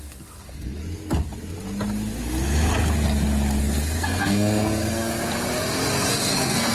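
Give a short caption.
Ford F-150 EcoBoost pickup's engine revving hard under load while towing a dead car through a field on a recovery rope.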